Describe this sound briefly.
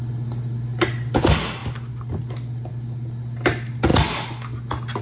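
Plastic push-down vegetable chopper slapped shut again and again, its blade grid dicing halved tomatoes.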